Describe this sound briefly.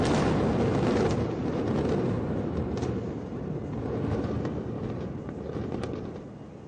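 Two 40-storey concrete towers collapsing in a controlled explosive demolition.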